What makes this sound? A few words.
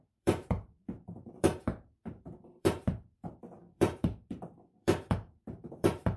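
pepperball launcher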